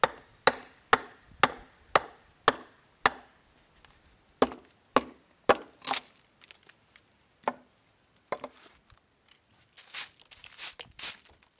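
Bearded axe chopping a birch kuksa blank held on a log bench, sharp blows about two a second, then slower and more uneven. Near the end, a straw hand broom sweeps wood chips off the log in several quick rasping strokes.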